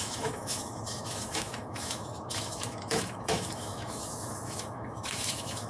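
Sheets of paper and aluminum foil rustling and crinkling as they are handled and shuffled together, with two sharper crackles about three seconds in.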